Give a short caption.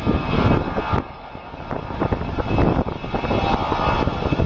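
Air France Airbus A319's CFM56 jet engines at high power during its takeoff roll.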